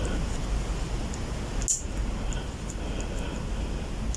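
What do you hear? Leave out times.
Number wheels of a four-wheel combination padlock clicking as they are turned a notch at a time with the shackle pulled under tension, the wheels being felt for the tightest one to decode the combination. Faint, sparse clicks at uneven intervals, about half a dozen sharper ones among smaller ticks.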